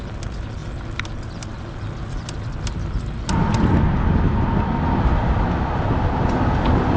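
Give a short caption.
Road noise while riding a bicycle along a highway: a steady rush of wind and tyre noise.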